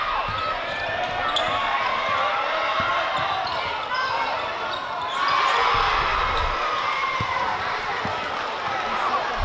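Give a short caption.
Basketball dribbled on a hardwood gym floor amid crowd voices and shouting.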